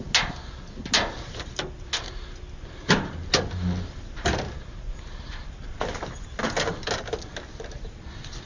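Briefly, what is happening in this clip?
A run of clunks and knocks as fishing rods and a tackle bag are handled against a pickup truck's ribbed plastic bed liner and the tailgate is let down.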